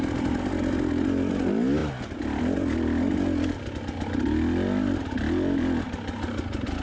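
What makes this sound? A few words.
dirt bike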